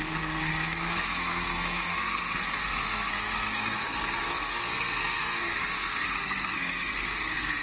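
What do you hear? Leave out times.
Dirt late model's V8 racing engine heard from inside the cockpit at speed, its pitch rising and falling several times as the driver gets on and off the throttle around the track. A constant rush of wind and engine noise runs underneath.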